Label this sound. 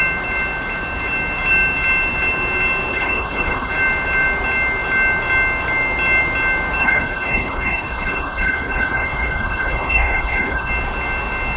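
train horn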